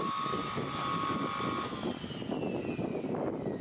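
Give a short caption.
Lignuma ND 350 edging saw running with no load, a steady high whine.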